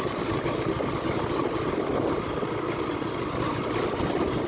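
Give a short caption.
Motorcycle engine running steadily while riding slowly over a rough, broken road, under a steady rushing noise.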